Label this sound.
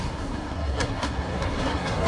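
train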